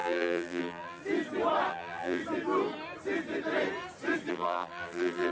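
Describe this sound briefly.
A large crowd shouting and cheering together in jubilation, many voices at once, loud and continuous.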